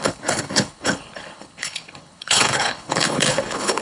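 A taped cardboard shipping box being opened by hand: small clicks and scrapes at first, then, about two and a half seconds in, louder ripping and rustling as the packing tape and flaps are pulled free.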